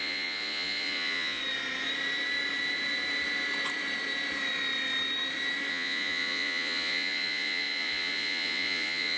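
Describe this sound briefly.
Zigmund & Shtain ZMG-010 700-watt electric meat grinder running loud while grinding meat into mince: a steady high-pitched motor whine that dips slightly in pitch a few times.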